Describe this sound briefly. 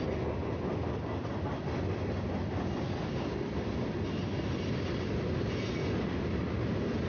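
Freight train cars (tank cars, covered hoppers, boxcars and gondolas) rolling past close by at a steady speed: a continuous, even rumble of steel wheels on the rails.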